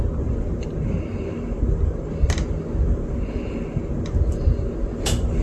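Light handling noise from a laptop blower fan's plastic housing being picked at and set down: a few soft clicks, the clearest about midway and near the end, over a low steady room rumble.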